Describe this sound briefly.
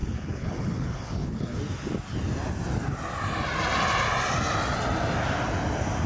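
Turbine-powered radio-controlled Jet Legend F-16 model flying overhead.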